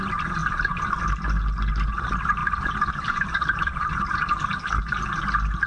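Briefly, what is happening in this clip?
Steady muffled water noise heard through a camera held underwater, with irregular low rumbles from water moving against it.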